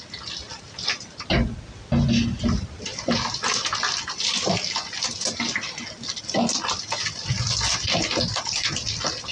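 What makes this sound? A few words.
dough mixing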